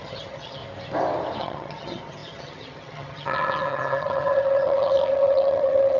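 A steady held horn-like note with a stack of overtones sounds throughout and grows much louder and fuller about three seconds in. A brief noisy swell comes about half a second in.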